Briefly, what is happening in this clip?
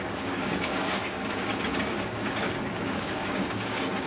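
A steady noisy background hum, over which a metal spoon clicks and scrapes against a glass jar a few times as chopped toona leaves are stirred into olive oil.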